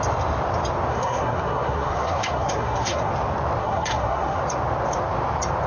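Scattered light metallic clicks and clinks, about ten at irregular spacing, from small engine parts such as bolts and washers being handled during an intake manifold swap. They sit over a steady, even background noise.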